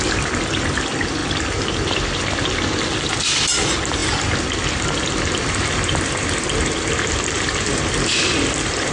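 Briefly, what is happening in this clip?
Chicken curry sizzling faintly and steadily in a nonstick pan. A few brief sharp knocks break in.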